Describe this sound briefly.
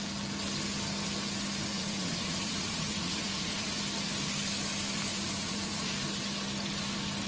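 Breaded fish fillets frying in butter and olive oil in a non-stick pan: a steady sizzle, with a steady low hum underneath.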